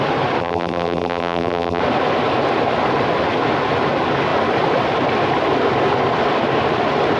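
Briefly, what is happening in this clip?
Shallow rocky stream running over moss-covered boulders: a steady rush of flowing water.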